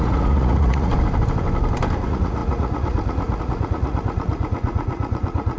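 Motorcycle engine running as the bike slows down. Its exhaust settles into an even, rapid thudding that gets quieter.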